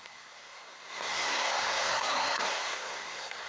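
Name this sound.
hiss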